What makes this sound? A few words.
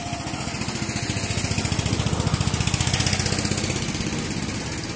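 engine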